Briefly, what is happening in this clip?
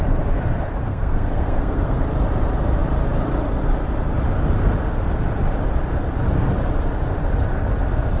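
Steady engine and road noise of a moving vehicle, heard from on board, holding an even level throughout.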